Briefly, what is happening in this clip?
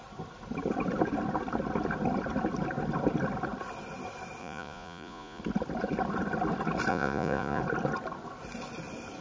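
Scuba diver breathing through a regulator underwater.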